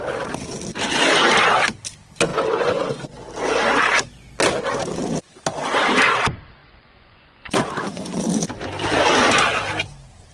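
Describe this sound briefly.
Tech Deck fingerboard rolling up and down small ramps.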